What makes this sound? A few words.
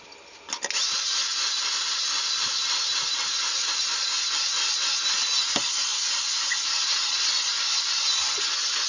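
hair dryer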